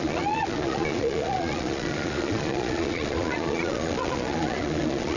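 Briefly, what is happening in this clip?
Busy outdoor swimming-pool ambience: scattered voices of many people talking and calling across the pool over a steady rush of moving water.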